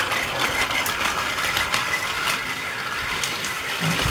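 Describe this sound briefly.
Plarail battery-powered toy train, a long string of coupled cars, running on blue plastic track: a steady high motor whine with the rattle of wheels and track joints.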